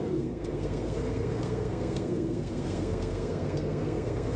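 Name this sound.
truck engine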